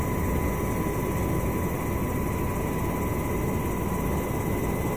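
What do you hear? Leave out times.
Helicopter in flight heard from on board.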